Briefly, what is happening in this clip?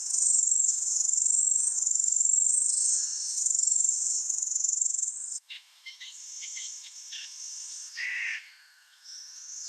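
European greenfinch nestlings begging for food at the nest.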